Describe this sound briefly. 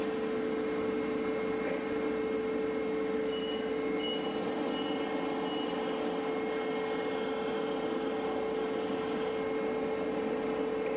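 A veneer core builder and the plywood-mill machinery around it running with a steady mechanical drone and a constant hum. Late on, a deeper hum joins in and a few light clicks are heard.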